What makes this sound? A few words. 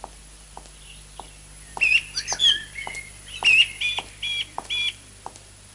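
bird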